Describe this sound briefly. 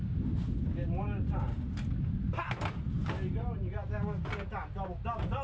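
Hammer blows and wood paneling cracking and breaking apart as the interior of an old camper trailer is torn out, with many sharp knocks through the first two-thirds.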